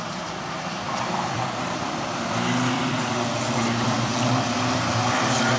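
Engines of several banger racing cars running hard as the pack laps the oval, growing louder from about a second in as the cars come round the bend.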